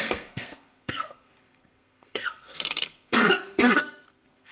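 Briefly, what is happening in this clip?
A woman coughing in a run of short, harsh coughs.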